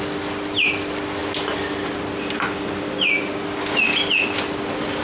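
A small bird chirping: a handful of short chirps that fall in pitch, the first about a second in and several close together about four seconds in. Under them runs a steady low hum, with a couple of light clicks.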